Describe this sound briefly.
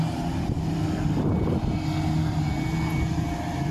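Jeep Cherokee XJ engine running under load as it crawls up a rock ledge, its revs rising and falling.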